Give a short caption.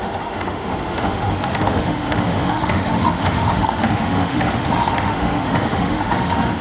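Single-serve K-cup coffee maker brewing.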